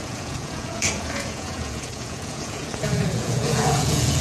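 Wooden spatula stirring instant noodles in a non-stick pan, with one sharp tap about a second in. A low hum comes in about three seconds in.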